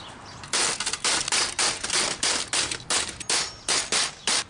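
Hammer striking an aluminium TV panel to knock out its steel screw posts: a quick series of hammer blows, about four a second, starting just under a second in.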